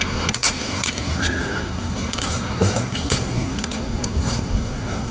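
Scattered light metallic clicks and taps as a hose clamp is fitted onto a rubber vacuum hose and worked with a screwdriver.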